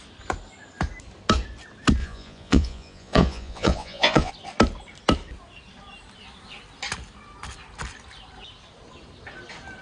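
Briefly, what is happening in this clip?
Heavy cleaver chopping raw lamb on a wooden tree-stump block.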